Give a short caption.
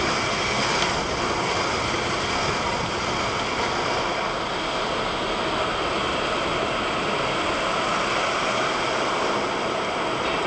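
Automatic car wash heard from inside the car: a steady rumble of wash machinery, with water spray drumming on the windshield and roof.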